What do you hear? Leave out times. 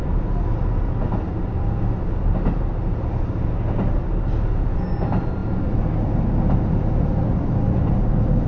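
KiHa 75 diesel railcar heard from on board while running: a steady low rumble of the diesel engine and running gear, with faint occasional clicks from the wheels and track.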